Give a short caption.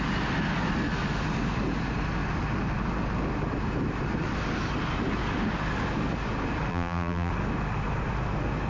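Car driving, picked up by a dash camera: steady engine and road noise, heaviest at the low end.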